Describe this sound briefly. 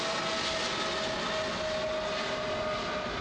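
Boeing 777-300ER's two GE90-115B turbofans at takeoff power during climb-out.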